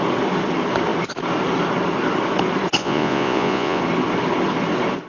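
Steady background noise from an open microphone on a video call: an even hiss with a low hum and a few faint clicks, starting suddenly and cutting off abruptly near the end.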